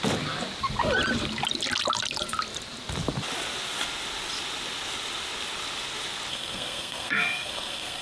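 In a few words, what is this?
knife chopping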